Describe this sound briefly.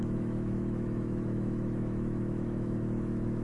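Steady low electrical hum of several even tones, the background noise of the recording.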